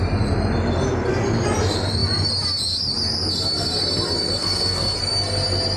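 Indian Railways passenger train coaches rolling slowly past, steel wheels squealing on the rails. A high, steady squeal sets in about a second in, rising a little and holding until near the end, over the low rumble of the coaches.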